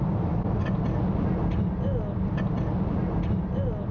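Steady low road rumble inside a moving car's cabin, from tyres and engine at highway speed, with a few faint brief vocal sounds over it.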